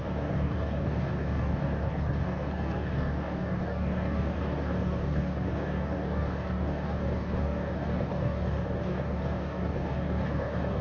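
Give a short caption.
Engine of a de Havilland Chipmunk, a four-cylinder de Havilland Gipsy Major, running steadily at an even, unchanging note, heard from inside the cockpit.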